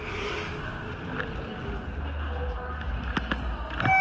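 Low steady hum of a hydraulic elevator running as the car comes to the landing, with a single sharp click about three seconds in.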